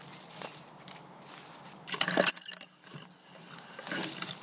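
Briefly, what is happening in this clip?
Walking through woodland undergrowth: leaf litter and twigs crunching underfoot, and leaves brushing past. It comes as irregular crackles.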